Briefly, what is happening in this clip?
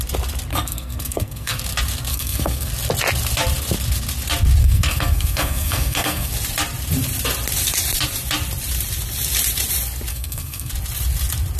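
Wood fire crackling in a steel-drum brazier, with sharp, irregular pops and snaps.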